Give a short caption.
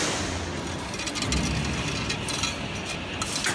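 CNC 3D wire bending machine running: the bending head clacks and the steel wire clinks against the table as it is fed and bent. The sharp clicks come irregularly.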